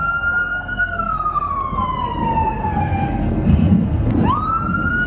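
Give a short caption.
Emergency vehicle sirens from paramedic and police vehicles passing in procession.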